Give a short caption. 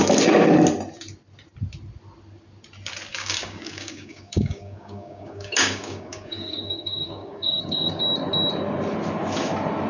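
Plastic wrapping handled and a frozen block set into a stainless steel pan.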